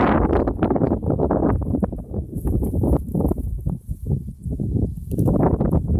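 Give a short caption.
Wind buffeting the microphone.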